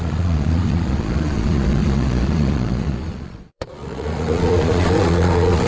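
Motorcycle and car traffic running through a street level crossing, with scooter engines humming. The sound cuts out for a moment about three and a half seconds in, then the traffic comes back louder.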